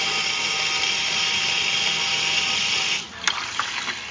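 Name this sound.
bilge pump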